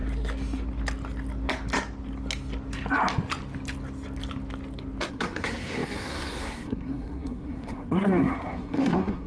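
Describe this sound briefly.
Close-up eating of snail curry by hand: frequent small clicks of snail shells on plates and fingers, with loud sucking slurps as snails are sucked from their shells.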